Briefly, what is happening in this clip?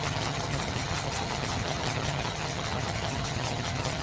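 A fishing boat's engine running steadily: an even, low drone.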